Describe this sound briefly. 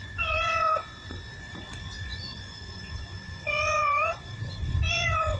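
Domestic cat meowing repeatedly: about six clear meows with fainter ones between, some rising in pitch. A steady faint high tone runs underneath.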